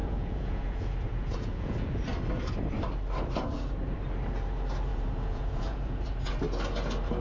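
A heavy truck's diesel engine idling with a steady low rumble, with scattered clicks and knocks of a body panel being handled and fitted.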